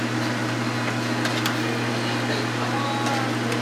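A whisk clicking a few times against a glass dish as an egg-and-milk mixture is beaten, over a steady low hum.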